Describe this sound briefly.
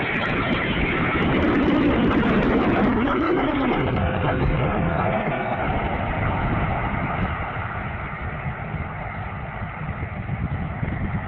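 Four-engine jet airliner flying low on a touch-and-go.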